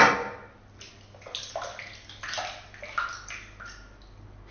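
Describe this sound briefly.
A shaving brush working lather over the face, heard as a faint, fine crackling of bristles and foam on skin.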